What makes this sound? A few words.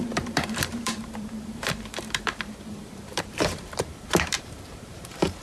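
lizard eating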